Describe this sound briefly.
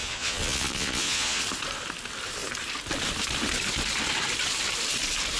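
Downhill mountain bike descending a rough dirt singletrack at speed: wind rushing over the microphone in gusty surges, mixed with tyres and bike rattling and crackling over the trail.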